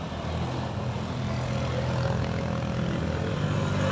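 Vehicle engines droning steadily as traffic labours up a steep climb, including a small scooter engine under load as it is pushed uphill.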